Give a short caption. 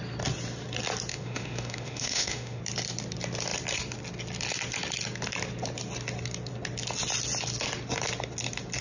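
Foil wrapper of a Pokémon Obsidian Flames booster pack crinkling and tearing as it is worked open by hand.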